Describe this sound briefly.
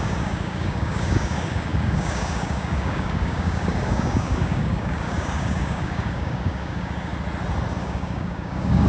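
A 2017 Chevy Silverado's 4.3L V6 runs through a custom side-exit exhaust.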